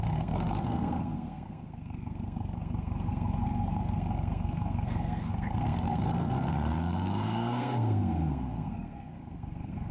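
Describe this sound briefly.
Cold start of a straight-piped 2.7-litre turbo diesel from a Nissan Terrano, in a 1995 Nissan pickup.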